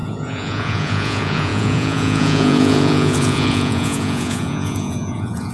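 An engine passing by: its hum swells over the first couple of seconds, is loudest about three seconds in, and fades toward the end.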